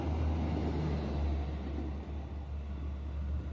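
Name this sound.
passenger train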